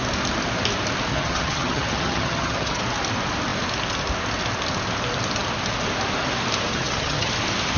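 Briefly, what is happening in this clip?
Steady rain from a hurricane falling on trees and foliage.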